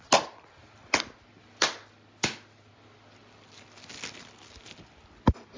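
Inflated rubber balloon being batted by hand. There are four sharp taps in quick succession, then a softer stretch, then one more hard tap near the end.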